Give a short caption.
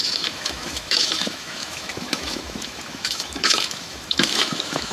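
A spoon clinking and scraping against a stainless steel tray as wet raw shrimp and vegetables are tossed, with many quick clicks early on; later liquid is poured from a cup over the mix, and two sharp knocks of something set down on the wooden table follow.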